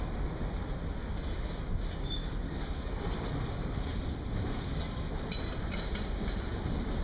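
CSX intermodal train's container well cars rolling past: a steady rumble of steel wheels on the rails, with a few brief high wheel squeals, most of them about five seconds in.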